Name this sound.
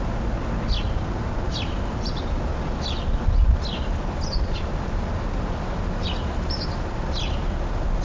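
songbird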